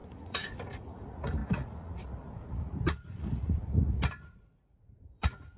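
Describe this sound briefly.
Sledgehammer striking a steel truck wheel rim and tyre bead, ringing metallic clangs at irregular intervals.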